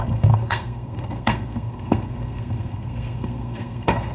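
Sharp clicks and taps of a laptop's plastic and metal parts being handled and pressed into place, about four distinct clicks spread over a few seconds, the loudest about half a second in.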